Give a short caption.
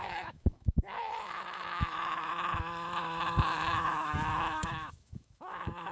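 A man making long, loud, wordless growling vocal noises with his face against the trunk of a small spruce, as if gnawing it down.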